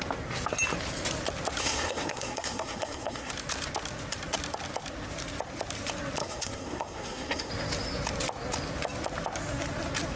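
Cleaver chopping garlic on a wooden chopping board: a steady run of sharp knocks, about four a second, with a brief slower stretch about halfway through.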